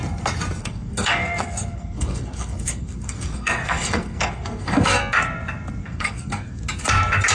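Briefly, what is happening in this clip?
Stubby ratchet clicking in several short bursts as it loosens a hose clamp on a charge-pipe hose, with light metallic clinks.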